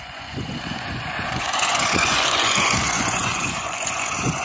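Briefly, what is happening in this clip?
Small electric remote-control truck running on asphalt, its motor whirring and its tyres hissing.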